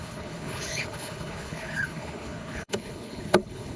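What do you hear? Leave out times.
Steady rush of river water with a couple of short bird chirps.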